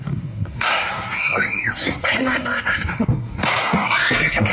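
Two gunshots about three seconds apart, sharp cracks that ring out briefly across the field, with high-pitched laughing voices between them.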